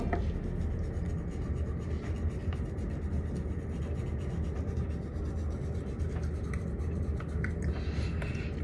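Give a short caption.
Foam oral swab scrubbing over teeth and gums, a soft rubbing and scratching.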